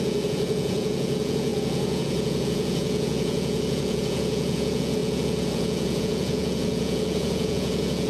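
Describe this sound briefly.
Mercedes O405N city bus's OM447h six-cylinder diesel and ZF 5HP-500 automatic gearbox heard from inside the cabin while under way: a steady engine drone with a whine that climbs slowly.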